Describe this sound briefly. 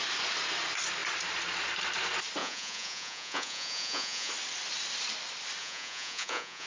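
Cleaver chopping and splitting bamboo: many sharp, irregular knocks, sometimes in quick pairs or triplets, over a steady background hum.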